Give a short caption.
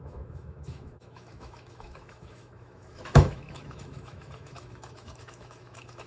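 Handling noise from a small plastic-capped juice shot bottle: light clicks and taps as it is picked up and its cap is worked.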